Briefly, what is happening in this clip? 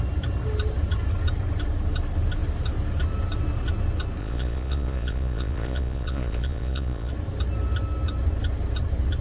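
Semi truck's MaxxForce 13 diesel engine running low and steady as the truck rolls slowly, heard from inside the cab.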